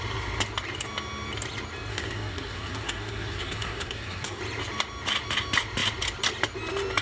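Small metal nuts clicking and scraping as they are turned by hand onto screws in a 3D-printed plastic mirror cell, the clicks coming thicker in the last couple of seconds. A steady low hum lies underneath.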